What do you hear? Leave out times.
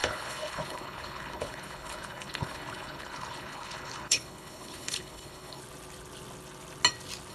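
Chopped tomatoes, onions and garlic sizzling in hot oil in a frying pan as a spatula stirs them.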